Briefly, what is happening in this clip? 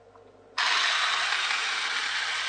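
Clockwork motor of a toy RIB's outboard running, its gears whirring steadily with the propeller spinning in air; the gears have just been sprayed with lubricant.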